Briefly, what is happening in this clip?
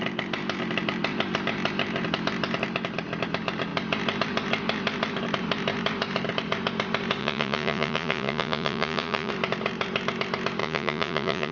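Husqvarna 2100 XP's 100cc two-stroke chainsaw engine running steadily at a constant speed, not revving, with a regular pulsing beat.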